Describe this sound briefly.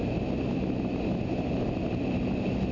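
BMW R1200GS boxer-twin motorcycle engine pulling through the gears.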